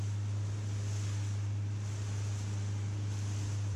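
Motorboat underway: the engine runs with a steady low drone under the rush of water and wind.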